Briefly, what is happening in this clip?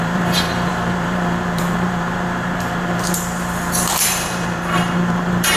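Thin metal electrical conduit being handled on a concrete floor: several short metallic clinks and scrapes.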